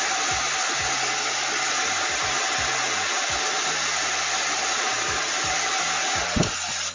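Hand-held hair dryer blowing steadily, a strong rush of air with a steady motor whine in it, then cutting off near the end just after a click. It is heating the adhesive under a mouse's feet to loosen them.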